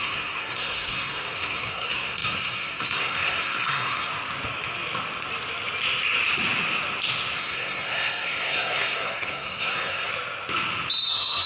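Indoor volleyball rally in a reverberant gym: players calling out, sharp knocks of the ball being hit and bouncing, and shoes on the court. About 10.5 seconds in there is a brief high-pitched squeal, the loudest sound.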